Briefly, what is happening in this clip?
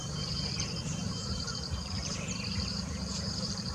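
A stopped bus's engine idling with a steady low rumble.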